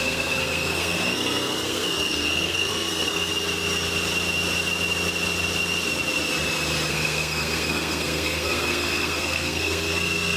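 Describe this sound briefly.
Cummins QSM11 inline-six diesel engine running, revved up and down in several short blips.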